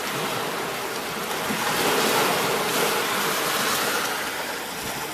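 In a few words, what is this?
ocean waves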